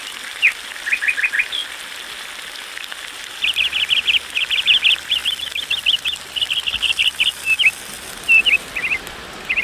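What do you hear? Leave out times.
Outdoor animal calls.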